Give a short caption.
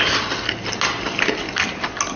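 A man biting and tearing soft stewed lamb rib meat off the bone and chewing it, with many short sharp clicks of bites and mouth sounds.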